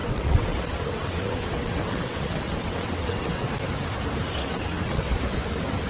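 Steady rushing noise, with low rumbles about half a second in and again near the end.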